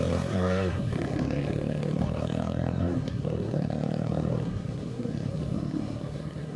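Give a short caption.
A small engine running close by, its pitch rising and falling as it revs.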